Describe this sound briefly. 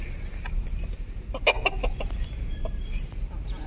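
Domestic hen clucking.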